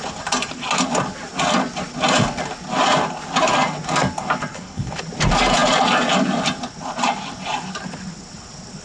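Irregular clicks, scrapes and rustles of the engine-oil dipstick being wiped with a paper towel and slid back into its metal tube. The loudest, longest rustle comes a little past halfway.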